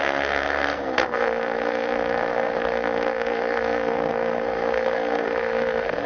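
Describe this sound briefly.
Kawasaki Ninja 250R parallel-twin with a straight-pipe exhaust, under way.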